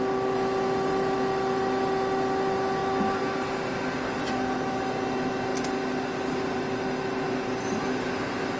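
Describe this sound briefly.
Okuma & Howa ACT-35 CNC lathe running a programmed cycle, smooth and quiet.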